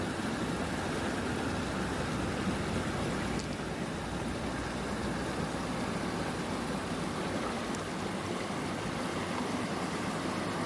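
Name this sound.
river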